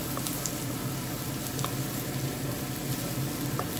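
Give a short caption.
Onion, garlic, ginger and curry leaves sizzling in hot oil in a non-stick pan while being stirred with a wooden spatula, with light scattered clicks from the spatula on the pan. A steady low hum runs underneath.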